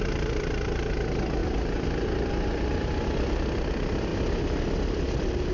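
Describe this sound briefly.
Go-kart engine running under the driver's seat as the kart laps the track, its revs rising and falling through the corners and straights.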